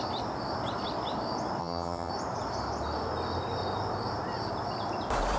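Outdoor ambience of crickets chirping in a steady pulsing rhythm, about three chirps a second, with a few short bird chirps over faint background noise. About five seconds in it cuts abruptly to a louder, noisier background.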